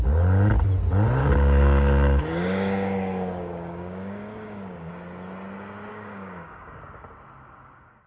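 VW Golf R Mk8's turbocharged 2.0-litre four-cylinder breathing through an Akrapovic exhaust, revving and accelerating hard as the car pulls away. The revs climb, drop sharply about two and a half seconds in, then settle into a steadier, wavering note that fades as the car drives off and cuts off just before the end.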